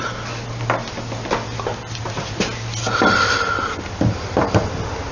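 A few light clicks and taps of handling over a steady low hum, with a brief high tone a little past three seconds.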